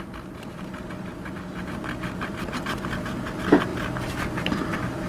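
Yellow wax crayon rubbed back and forth on drawing paper to color in: a quick, even run of dry scratching strokes, several a second.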